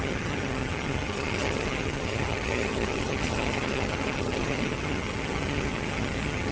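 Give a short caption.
Mudskipper longtail mud motor, a 16 hp 420cc single-cylinder four-stroke, running steadily and pushing the jon boat along the river.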